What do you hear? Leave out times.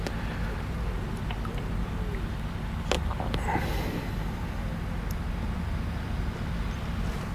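Steady low outdoor rumble, with a few faint clicks and taps scattered through it.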